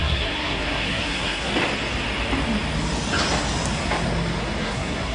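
A moving truck's engine running steadily nearby, a low rumble mixed with street noise.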